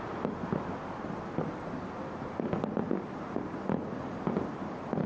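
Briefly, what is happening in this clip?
Aerial fireworks shells bursting in a dense barrage, heard from about 2.5 km away: many sharp bangs and crackles in quick succession over a continuous rolling noise.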